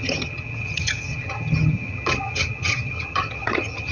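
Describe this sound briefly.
Scattered light clicks and taps from handling a solder spool and a circuit board with large capacitors, over a faint steady high-pitched whine.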